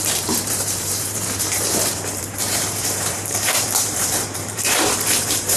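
Clear plastic packaging bag crinkling and rustling as it is handled and pulled open, with sharper crackles about three and a half seconds in and again near the end.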